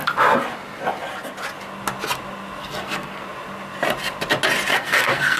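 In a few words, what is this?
wood sanding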